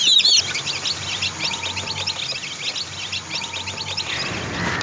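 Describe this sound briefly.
Baby chicks peeping.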